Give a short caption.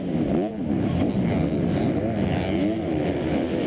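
Motocross bike engine running hard through a race lap, its pitch rising and falling again and again with the throttle and gear changes.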